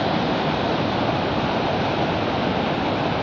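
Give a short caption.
Muddy river floodwater rushing across a submerged road causeway and pouring over its edge in a churning cascade: a steady, unbroken rush of water.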